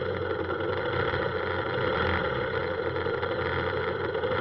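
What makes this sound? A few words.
motorcycle engine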